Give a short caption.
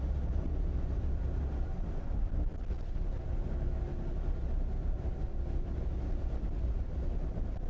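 Semi truck cruising on a highway, heard from inside the cab: a steady low engine drone mixed with tyre and road noise.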